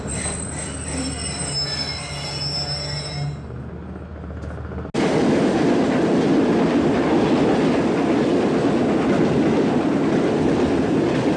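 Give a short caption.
Passenger train's wheels squealing in several steady high tones over a running rumble as the coaches roll slowly through the station, heard from the coach doorway.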